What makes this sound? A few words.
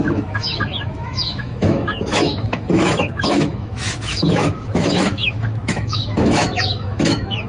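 chicken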